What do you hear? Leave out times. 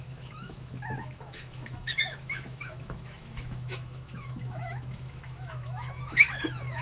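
Seven-week-old Jack Russell terrier puppies whining, with many short high-pitched squeaks that rise and fall, over a steady low hum. A few sharp clicks sound through it.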